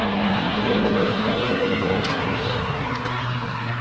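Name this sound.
engine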